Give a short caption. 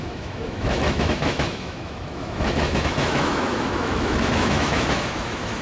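Freight train of tank cars rolling past close by.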